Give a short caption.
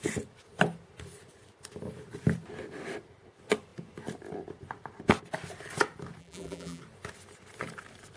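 Hands handling cardboard packaging on a wooden tabletop.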